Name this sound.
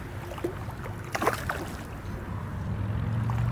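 fish splash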